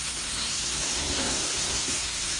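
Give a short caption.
Ground beef sizzling steadily on the steel plate of a Blackstone flat-top griddle.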